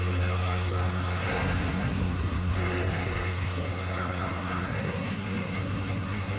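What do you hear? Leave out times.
A steady low hum that runs on unchanged.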